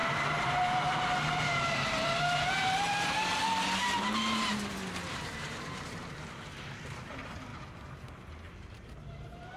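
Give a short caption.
Toyota HiAce rally van's engine revving hard as the van is driven around a gravel stage, its pitch climbing steeply.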